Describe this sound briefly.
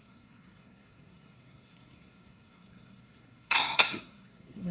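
Spoon stirring and scraping chicken and chopped coriander in a nonstick pan.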